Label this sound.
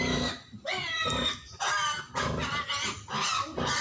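pig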